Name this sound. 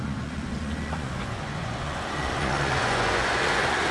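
car exhaust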